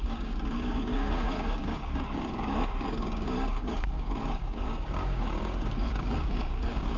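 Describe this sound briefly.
KTM EXC enduro dirt bike engine running as the bike is ridden along a forest trail, the revs rising and falling continuously with the throttle.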